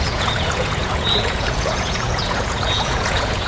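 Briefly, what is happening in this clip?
Running stream water with small birds chirping, many short, high calls scattered throughout. Soft, held low notes come and go underneath.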